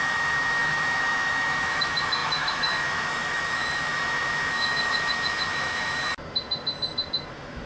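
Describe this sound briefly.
Class 4 therapy laser beeping while it emits.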